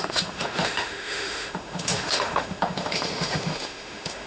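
Drive motor and gear train of a Honeywell aircraft altitude indicator running in reverse, turning the counter drums: a faint hum with many irregular light clicks and ticks from the gearing.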